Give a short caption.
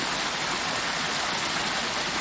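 Artificial waterfall: water pouring in a continuous sheet down a long wall and splashing into the shallow channel at its foot, a steady, even rush of falling water.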